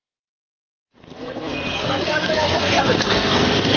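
Busy city street traffic heard while riding through it in a bike-taxi. The sound fades in about a second in and then holds steady, with a few brief pitched tones over the din.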